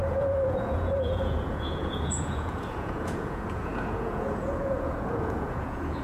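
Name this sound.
pigeon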